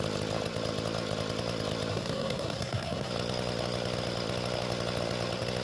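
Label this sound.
tiller engine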